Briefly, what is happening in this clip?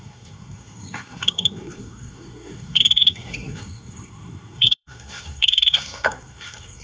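Female canary calling to a male.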